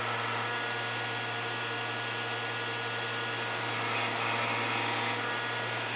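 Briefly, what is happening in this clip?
WEN bench grinder motor running steadily, humming and whining, while small metal parts are pressed against the spinning wheel, giving a continuous rasping scrape with a few sharp ticks.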